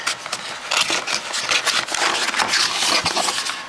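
Small cardboard phone box being opened by hand: cardboard scraping and rustling as the lid is worked off, with many quick clicks and taps.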